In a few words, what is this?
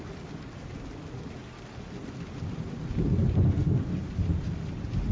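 thunderstorm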